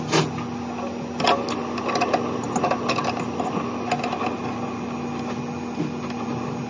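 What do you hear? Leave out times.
Gas brazing torch flame hissing steadily as it heats the refrigerant line joints at a refrigerator compressor, over a steady low hum.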